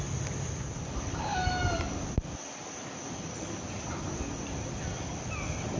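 Swamp birds calling: one drawn-out call with a slightly falling pitch about one and a half seconds in, then a few short, high, downward chirps near the end. A steady high insect trill runs underneath.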